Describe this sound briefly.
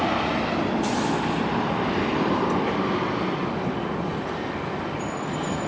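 Jet engines of a four-engined airliner running on the runway: a steady, loud rumble.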